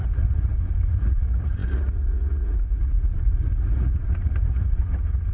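Chevy mud truck's engine running loud, heard from inside the cab as a steady heavy low rumble. It fades out near the end.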